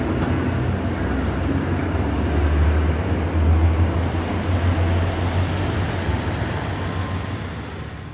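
Steady low engine rumble with road vehicles passing, fading out over the last second or so.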